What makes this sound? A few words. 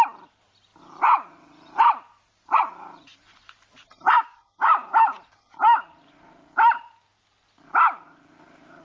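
dog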